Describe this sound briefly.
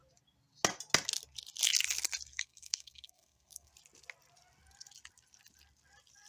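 Eggs being cracked against a bowl and dropped into a dry mix of ground corn, sprouted grain and crushed boiled eggs: a few sharp cracks and clinks.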